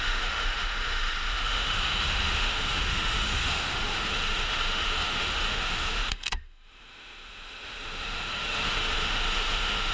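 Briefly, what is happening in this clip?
Wind rush and road noise on a helmet camera as a gravity speed trike rolls fast down an asphalt road: a loud, steady rushing with a deep rumble.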